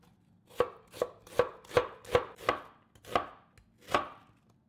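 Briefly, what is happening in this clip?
Chef's knife slicing a peeled onion on a wooden cutting board: a few soft cuts.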